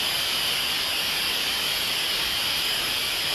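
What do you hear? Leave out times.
Washing machine universal motor, with cap screws standing in for its brushes, running flat out at extreme overspeed on a microwave oven transformer's high voltage. It makes a loud, steady high whine over a hiss of arcing at the makeshift brushes.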